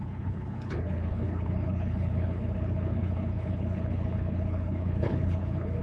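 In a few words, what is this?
boat engine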